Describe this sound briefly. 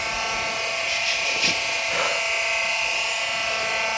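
Handheld rotary dog nail grinder running with a steady whine, grinding a dog's toenails. The pitch dips and wavers as the sanding drum is pressed against a nail.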